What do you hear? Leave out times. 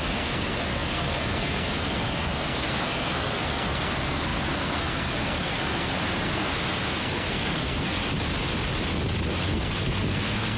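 Vltava river in flood: fast, turbulent floodwater rushing and churning in a loud, steady roar.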